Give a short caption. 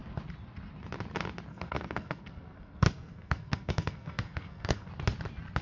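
Fireworks display.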